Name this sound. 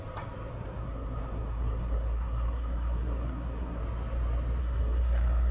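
vehicle engine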